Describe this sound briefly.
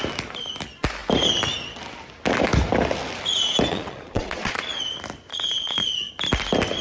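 A consumer fireworks cake firing.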